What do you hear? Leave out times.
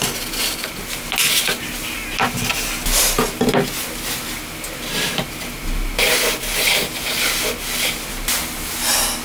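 Wooden parts handled and set down on a workbench, a scattering of knocks and clicks.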